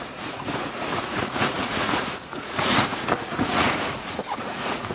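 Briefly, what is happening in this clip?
Rustling and scraping of a nylon backpack and cloth as clothing is stuffed into the pack, mixed with the crackle of leaves underfoot as he shifts.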